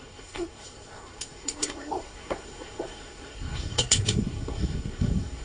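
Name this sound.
rooster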